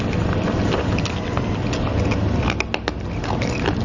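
A cat eating dry kibble: a run of small, crisp crunches as it chews, with a few sharper clicks about three seconds in.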